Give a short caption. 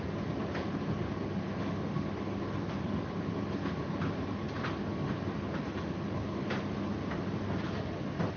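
Indesit IDC8T3 condenser tumble dryer running mid-cycle: a steady hum of the motor and fan with the drum turning, and scattered light clicks through it.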